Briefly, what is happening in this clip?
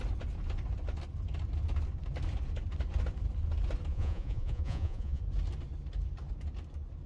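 Motorhome driving on the road: a steady low rumble of engine and tyres.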